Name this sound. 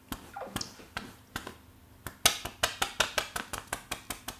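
scalp brush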